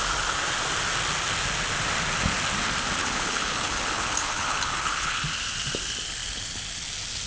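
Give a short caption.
Coca-Cola poured from a plastic bottle into a glass mug, the pour's note rising as the mug fills, over a steady fizzing hiss of carbonation and foam.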